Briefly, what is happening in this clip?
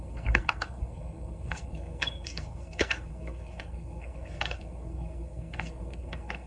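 Light, irregular clicks and taps from fingers and nails handling a plastic cream cheese tub.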